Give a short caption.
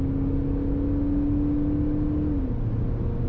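Audi SQ5 TDI's 3.0 V6 diesel accelerating through the gears, its pitch climbing and dropping back at three upshifts. After a sudden cut it is revved repeatedly at standstill.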